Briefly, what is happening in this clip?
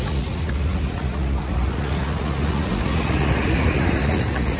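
City street traffic noise: a steady low rumble of road vehicles.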